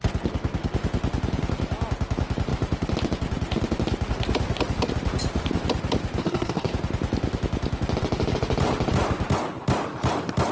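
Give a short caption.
Automatic gunfire: several weapons firing rapid bursts that overlap.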